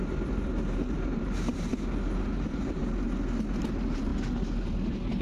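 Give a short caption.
Narrow-gauge toy train running, with a steady rumble of wheels and coaches.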